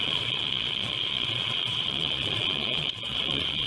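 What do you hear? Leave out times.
Bicycle ride noise picked up by a handlebar-mounted action camera and played back at double speed: a steady high-pitched whine over rumbling road noise.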